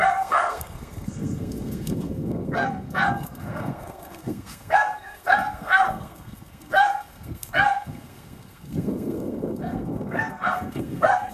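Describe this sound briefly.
Dogs barking in rough play, a Border Collie and a young Vizsla wrestling: short barks in quick runs of two to four, with a low rough rumble between the runs.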